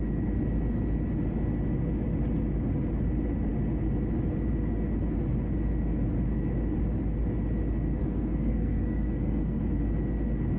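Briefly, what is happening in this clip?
Cabin noise of an Airbus A321's CFM56-5B turbofan engines and the airflow during descent on approach: a steady rush with faint steady whining tones from the engines.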